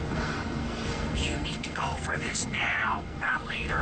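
A man whispering, a few breathy phrases that begin about a third of the way in.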